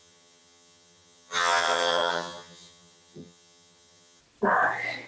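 A woman's faint breathing while she holds a deep lunge: one long breath out about one and a half seconds in and a shorter breath near the end, with near silence between.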